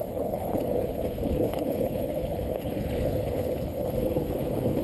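Steady rushing wind on the microphone mixed with the rolling rumble of longboard wheels on asphalt during a fast downhill run, growing slowly louder.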